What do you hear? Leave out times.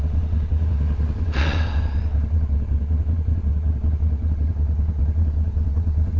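Off-road vehicle engine running steadily under way, with clattering and knocks from the rough trail.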